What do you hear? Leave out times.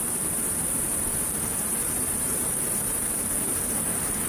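A steady high-pitched chorus of crickets, used as a continuous ambience bed.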